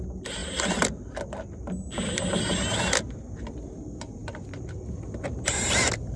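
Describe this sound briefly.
Cloth rubbing against the phone's microphone in several short rustling bursts, with low handling rumble and scattered small metallic clicks from hand tools working on the truck's underside bolts.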